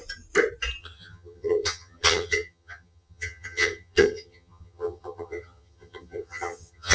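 Small metal parts clicking and tapping as a hex key is worked in the set screws of a steel photo-eye mounting bracket on a rod: irregular light clicks, two or three a second.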